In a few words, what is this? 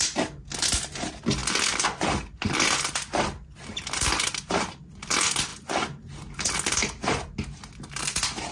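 slime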